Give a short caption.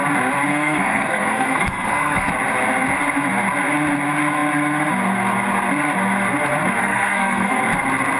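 RC speed boat's motor running, heard from on board, its pitch shifting up and down, over a steady rush of water against the hull.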